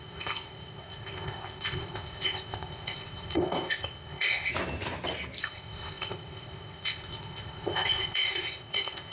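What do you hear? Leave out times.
Close-up eating sounds: metal cutlery clinking and scraping against a glass plate, with chewing in between.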